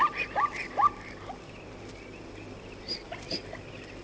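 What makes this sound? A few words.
wild animals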